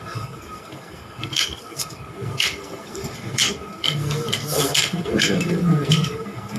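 Sharp clicks about a second apart as hands handle macrame cord and small craft tools. About halfway in, a low pitched hum joins.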